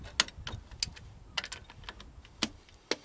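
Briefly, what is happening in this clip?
Irregular sharp metallic clicks and clinks of a wrench and bar working on the steel hub as the flange bolts are tightened.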